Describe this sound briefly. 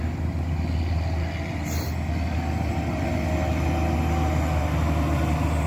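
Diesel engine of a PistenBully 600 snow groomer running steadily under load as the tracked machine pushes snow with its front blade, with the rattle of its tracks over the snow.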